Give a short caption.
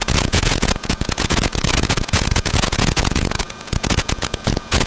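Crackling static over a steady electrical buzz from an analog FPV video link.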